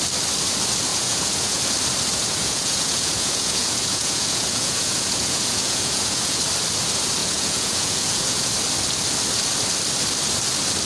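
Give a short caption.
Small waterfall splashing onto rocks into a stream.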